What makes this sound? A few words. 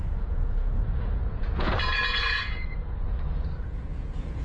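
train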